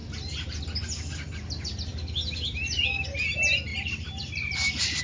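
Several caged songbirds singing at once: a dense, overlapping chorus of chirps and trills, with a steady low hum underneath and a brief rustle about four and a half seconds in.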